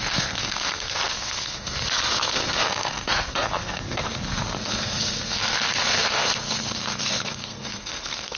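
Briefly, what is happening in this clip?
A large sheet of wet rice paper rustling and crinkling as it is lifted and slid off a straw mat onto gravelly ground, with irregular crunching from the gravel under it. The sound is broken into scattered crackles.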